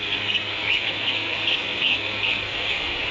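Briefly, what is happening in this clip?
Ospreys calling at the nest.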